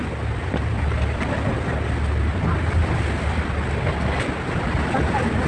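Steady wind rumbling on the phone's microphone, with the wash of sea waves behind it.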